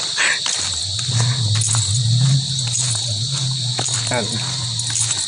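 Steady high-pitched chorus of insects, with a low wavering drone coming in about half a second in.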